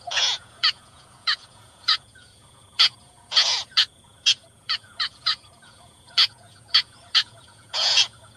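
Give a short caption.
Calls of small bitterns, the cinnamon bittern (cò lửa) among them, played as a lure for night bird netting. Many short, sharp calls are scattered throughout, with three runs of fast repeated low notes.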